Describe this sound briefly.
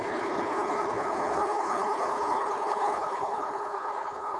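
InterCity 225 express trains (Class 91 electric locomotive with Mk4 coaches) running past at speed.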